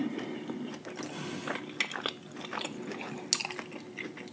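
Chewing a panko-breaded, deep-fried lobster tail: soft, irregular crunching and crackling of the fried breading, with a sharper crunch about three and a half seconds in.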